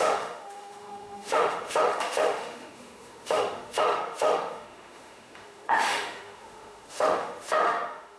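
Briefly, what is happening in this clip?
Kitchen knife chopping garlic cloves on a wooden cutting board.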